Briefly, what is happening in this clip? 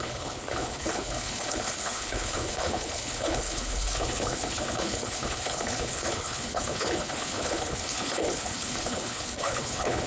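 Sliced onions, tomato and green chillies frying in coconut oil, sizzling steadily.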